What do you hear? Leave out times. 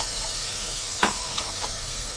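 Dry soya granules tipped from a glass bowl into a nonstick pot: scattered light clicks and ticks of granules and bowl against the pot.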